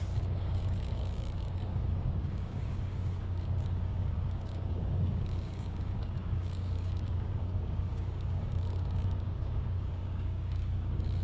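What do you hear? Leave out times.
Steady low hum of a fishing boat's engine, with short patches of hiss from wind and water coming and going over it.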